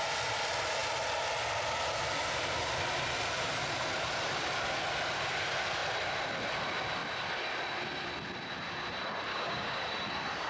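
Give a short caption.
Boeing 787-8 Dreamliner's twin turbofan engines at takeoff power during the takeoff roll: a loud, steady jet roar.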